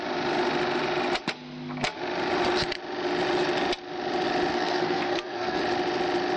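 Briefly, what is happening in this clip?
Silma Alfa 07 Super 8 film projector running, its motor and film transport giving a steady mechanical whirr with a steady hum as it feeds film through to the take-up reel.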